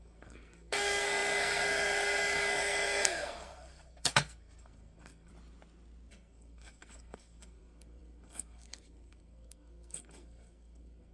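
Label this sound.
heat gun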